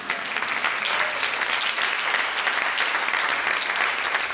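Audience applauding loudly in a hall. It starts suddenly at a punchline and runs steadily, easing off near the end.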